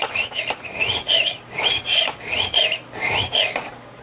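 Steel blade of a 440 stainless skinning knife scraped across the grooved surface of a natural serpentine sharpening stone in repeated hard strokes, about two a second, with a short pause near the end. The strokes are heavy-pressure work on a dull edge, taking a lot of metal off.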